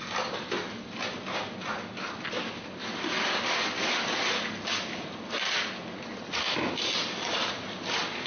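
Plastic cling film being pulled from its roll and crinkled around a ball of dough, an irregular run of crackling rustles, with a sharper thump about six and a half seconds in.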